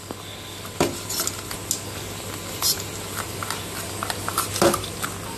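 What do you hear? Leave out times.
Shiny plastic wrapper being handled and pulled open by small hands: scattered crinkles and rustles.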